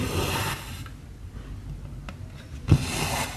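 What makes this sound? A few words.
needle and thread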